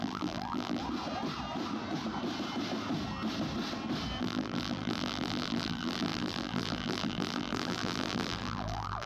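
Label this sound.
siren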